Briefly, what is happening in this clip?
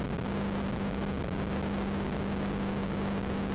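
Motorcycle cruising at steady highway speed, picked up by a dashcam's own microphone: a steady engine drone under heavy rushing wind noise. The level is very loud throughout.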